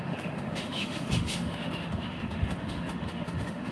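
Small birds chirping in short, repeated falling notes over steady background noise.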